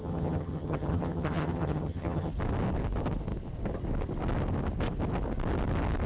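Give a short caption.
Heavy wind buffeting the microphone in uneven gusts, over the running noise of a moving train.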